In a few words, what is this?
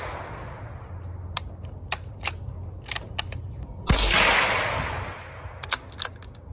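rifle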